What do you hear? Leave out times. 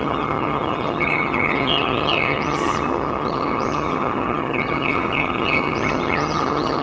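Steady rush of water from a fast river and waterfall.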